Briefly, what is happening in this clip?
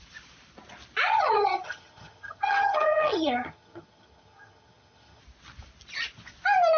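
A young girl's high, wordless voice sounds in several short bursts with quiet gaps between, some gliding down in pitch.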